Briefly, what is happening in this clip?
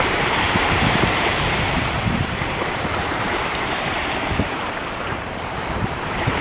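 Ocean surf at low tide.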